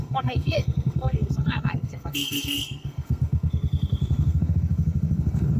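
Motorcycle engine running under way, a steady fast low throb. A short horn honk comes about two and a half seconds in.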